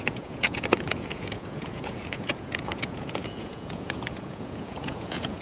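Aluminium foil food trays and their lids being handled and set down on a mat, giving irregular light clicks and taps, over a steady high-pitched whine in the background.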